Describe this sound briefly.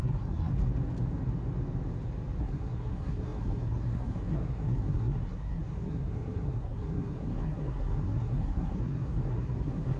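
Steady low road rumble of a car driving, heard from inside the cabin.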